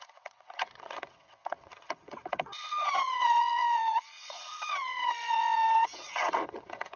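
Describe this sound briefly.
Harbor Freight oscillating multi-tool with a wood-cutting blade cutting into a fibreglass-covered plywood boat floor.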